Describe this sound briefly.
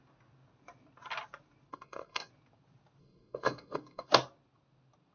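Hard plastic toy buses being handled and set down: a scatter of short clicks and knocks in two clusters.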